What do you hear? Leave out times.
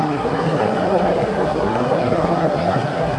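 A city tram rolling past close by on street tracks.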